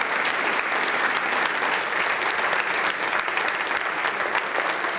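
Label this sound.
applause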